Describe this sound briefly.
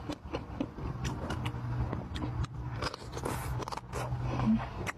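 Close-miked mukbang eating: a person chewing food in the mouth, with a dense run of small crunches and wet clicks.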